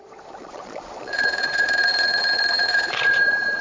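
A desk telephone's bell rings for about two seconds and stops with a click, as the receiver is picked up. Underneath is the steady bubbling of hot tub water.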